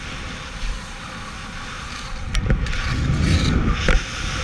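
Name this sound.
skis on snow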